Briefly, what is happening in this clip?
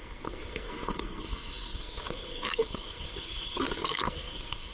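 Sea water sloshing and splashing around a camera held at the surface.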